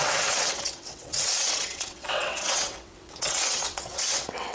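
Loose plastic keycaps from a mechanical keyboard clattering against each other and the tabletop as a hand sweeps the pile aside, in several spells of rattling.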